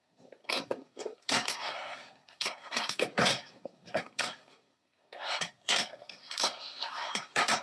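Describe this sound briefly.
Fingerboard ridden with two fingers on a small ramp: irregular sharp clacks as the deck pops and lands, with short stretches of the small wheels rolling and scraping over the ramp in between.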